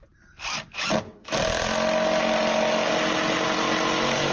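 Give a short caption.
Cordless power driver sinking a long screw into wooden floor framing: a few short blips.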